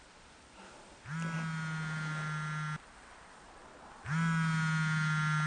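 Mobile phone ringing with an incoming call: two long, steady, buzzing rings of about a second and a half each, with a pause between, the second louder.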